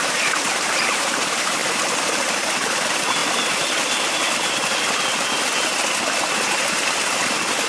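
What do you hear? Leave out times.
Steady rushing of flowing water, like a small stream, with a few faint high calls over it now and then.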